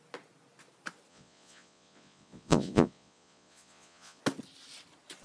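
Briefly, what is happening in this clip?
Irregular sharp knocks and thumps, about a dozen.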